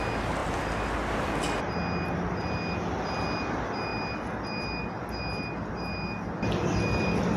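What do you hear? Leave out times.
A vehicle's reversing alarm beeping at an even pace over the low rumble of street traffic.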